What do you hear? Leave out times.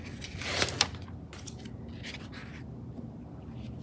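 Paper backing being peeled off a fusible-backed fabric appliqué piece and the fabric handled and laid down: faint paper rustling and crinkling in a few short bursts.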